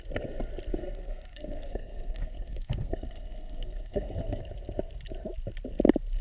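Muffled underwater water noise as heard by a camera held under the surface: uneven sloshing and gurgling, dotted with many small clicks and crackles, and a louder surge about six seconds in.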